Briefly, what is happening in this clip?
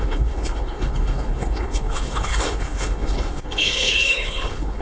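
Close-miked crunching bites and chewing of crispy fried food over a steady low hum.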